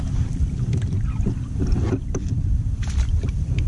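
Wind rumbling on the action camera's microphone, a steady low buffeting, with a few faint clicks over it.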